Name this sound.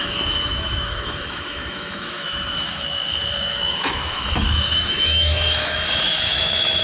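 RC car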